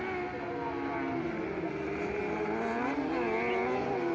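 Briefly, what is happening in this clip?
Several kart-cross buggies with high-revving motorcycle engines racing together.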